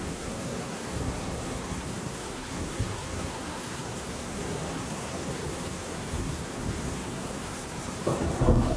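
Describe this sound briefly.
Steady rainfall.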